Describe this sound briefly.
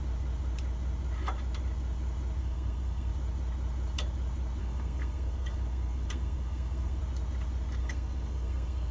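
An engine idling steadily, a constant low hum. Over it come scattered light clicks and taps as small metal parts of the track roller and its bolt are handled.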